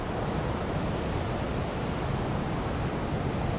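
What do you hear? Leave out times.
Waterfall whitewater rushing down a rock chute, heard up close: a loud, steady, unbroken rush of water.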